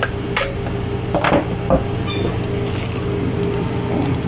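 Sharp plastic clicks and clacks of a video laryngoscope's battery compartment being opened and its AA batteries taken out and set on the bench: four distinct clicks in the first two seconds, then softer handling, over a steady hum.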